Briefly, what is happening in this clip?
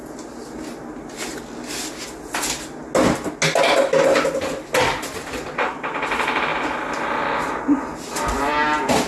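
Scattered knocks and clicks of things being handled in a kitchen.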